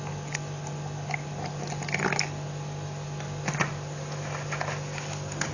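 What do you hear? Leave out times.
Thums Up cola poured from a bottle into a plastic bowl.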